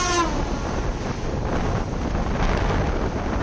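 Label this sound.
passing train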